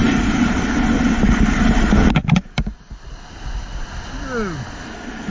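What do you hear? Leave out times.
Whitewater rushing and splashing around a kayak running a steep rocky rapid, with water buffeting the camera microphone in a heavy rumble.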